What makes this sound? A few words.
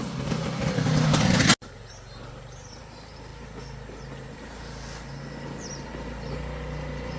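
motorbike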